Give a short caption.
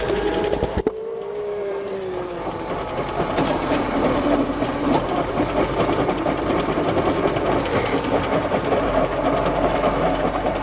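John Deere 6600 tractor engine running steadily under load, driving a rotary harrow combined with a seed drill, with a steady mechanical whir.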